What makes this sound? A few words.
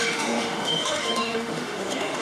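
bells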